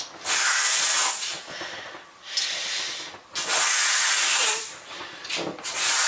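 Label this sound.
beach ball inflation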